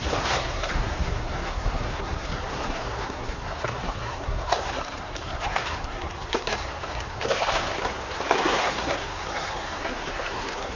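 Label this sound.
water lapping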